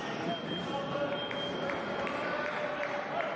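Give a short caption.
Sabre fencers' feet stamping on the piste with sharp clicks and knocks.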